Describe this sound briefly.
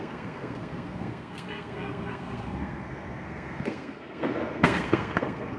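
Aerial fireworks display.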